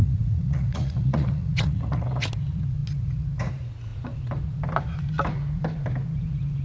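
Campfire burning and crackling: irregular sharp snaps and pops, about two a second, over a steady low rumble.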